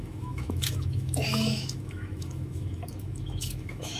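Water sloshing and dripping in a plastic bath tub as a young monkey moves about in it, with soft wet squishes and small clicks and a brief louder splash about one and a half seconds in.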